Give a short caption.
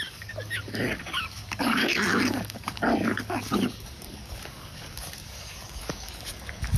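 Puppies play-fighting, making short irregular bursts of puppy growls and yips.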